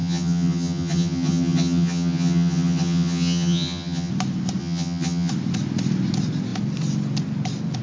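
Forearms and fists striking a tree trunk in a quick, steady series of knocks, about three a second, over a low steady rumble of background noise.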